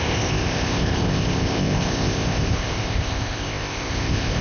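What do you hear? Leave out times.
Electric sewing machine running steadily as it does free-motion embroidery stitching through hooped cotton fabric.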